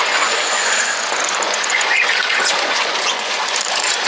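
Spinning reel worked against a hooked fish: scattered faint clicks over a steady hiss of wind and water.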